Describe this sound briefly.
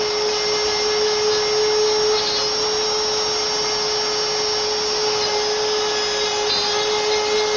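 DeWalt plunge router running at full speed with a steady high whine.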